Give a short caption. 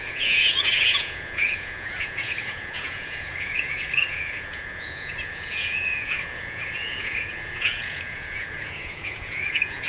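Bats calling in a tree.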